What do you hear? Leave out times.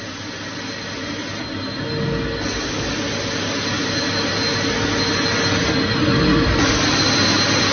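Carpet extraction machine: vacuum motors running with the hiss of the wand spraying hot water onto the carpet and sucking it back up, growing steadily louder.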